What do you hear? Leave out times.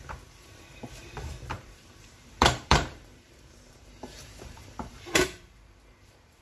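Wooden spatula turning cooked rice in a large aluminium pot, knocking and scraping against the pot's sides and rim in irregular sharp clicks, a few of them coming in quick pairs.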